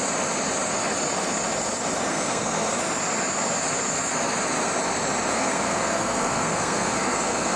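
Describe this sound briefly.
Butane torch fed with compressed air, its flame blowing with a steady hiss as it heats a carbide insert and steel bar for brazing with bronze rod.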